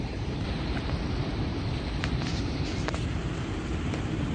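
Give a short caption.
Wind buffeting the microphone: a steady low rumble.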